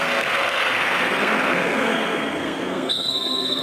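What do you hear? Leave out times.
Applause and cheering in a sports hall as a volleyball rally ends with a point.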